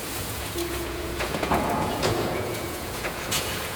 Recorded Sunday morning (on ZOOM H2N), during the art festival Sanatorium of Sound in Sokolowsko.